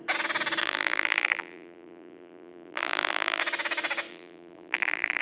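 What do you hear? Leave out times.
Parrot chicks, a maritaca and a turquoise-fronted amazon, making rapid, pulsing, raspy food-begging calls while being hand-fed cornmeal mash.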